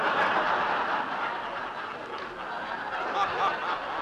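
Studio audience laughing at a punchline, loudest at the start and easing off a little, heard through an old 1941 radio broadcast recording.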